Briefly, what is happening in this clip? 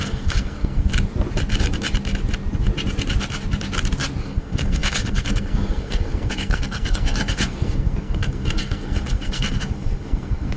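Fingers peeling tape off a small plastic action camera: faint, irregular crackling and scratching in short clusters.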